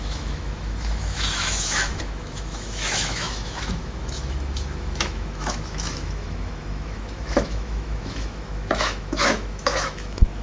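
A spurdog being skinned on a board: scraping and tearing noises as the rough skin is worked off, then a run of short sharp knocks on the board, the loudest near the end, over a steady low hum.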